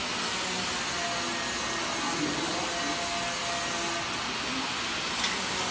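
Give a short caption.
Steady machine hum and hiss of a factory workshop.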